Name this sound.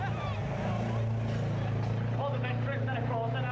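car engine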